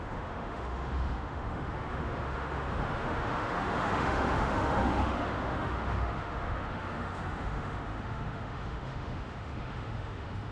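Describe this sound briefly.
City street traffic: a steady rumble of cars.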